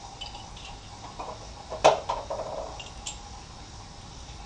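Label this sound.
knock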